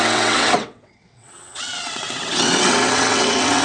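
Milwaukee M12 Surge hydraulic impact driver driving screws into wooden roof trusses. It runs, stops about a second in, and starts up again after another second and a half.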